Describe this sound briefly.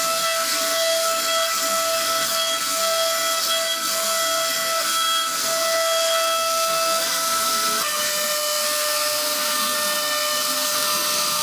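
CNC router spindle whining steadily while its bit cuts into a wooden panel, over a high hiss of cutting.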